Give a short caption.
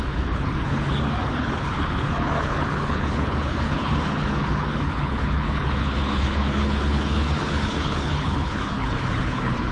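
City road traffic: a steady rumble of cars passing, engines and tyres on the road.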